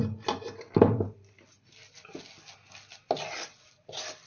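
A spoon scraping sticky amaranth-and-mawa sweet mixture out of a kadhai into a steel plate: a few short scrapes, two close together at the start and two more near the end.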